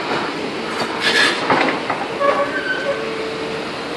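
Caterpillar excavator working over the fire-damaged buildings. Metal debris knocks and scrapes, then from about halfway through comes a steady, high metallic squeal lasting a couple of seconds.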